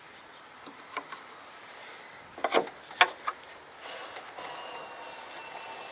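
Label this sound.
hood strut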